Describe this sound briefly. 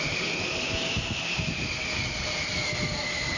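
Jet aircraft engines.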